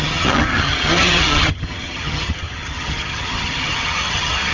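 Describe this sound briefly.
Yamaha YZ250F four-stroke single-cylinder motocross engine being ridden hard, revving up and falling back again and again through the turns, with a few brief drops in level as the throttle is shut.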